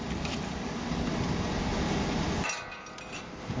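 Rear-loader garbage truck's hydraulic compactor running, with a steady hum under cracking and clanking as it crushes a couch. It stops abruptly with a knock about three seconds in.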